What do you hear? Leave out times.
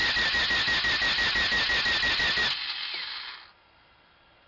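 1992 Honda Accord four-cylinder engine being cranked over by the starter for a compression test.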